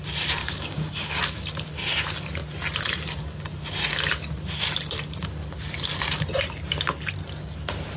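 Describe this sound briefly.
Hands squeezing and breaking chunks of green slime in a glass bowl of water.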